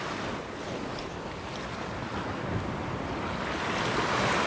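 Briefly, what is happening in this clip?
Sea waves washing and breaking over shoreline rocks, the surf swelling and fading in long surges with a few brief lulls.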